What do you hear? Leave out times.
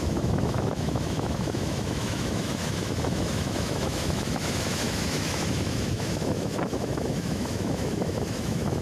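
Storm surf breaking and washing up a sandy beach, with strong wind buffeting the microphone.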